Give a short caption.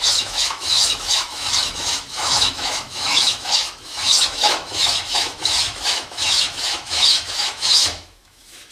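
Small luthier's finger plane shaving the wooden braces on a guitar top: rapid, short rasping strokes, one after another.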